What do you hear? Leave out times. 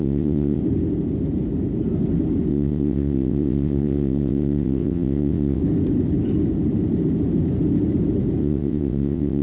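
Steady cabin noise of a Boeing 757-200 climbing out after takeoff: jet engine and airflow noise heard from inside the passenger cabin. It is deep and even, with no change in level.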